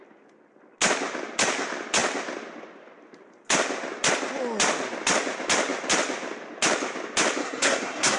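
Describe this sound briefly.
Krinkov-style short-barrelled AK carbine fired shot by shot, about thirty-five shots in all, each ringing out with a short echo.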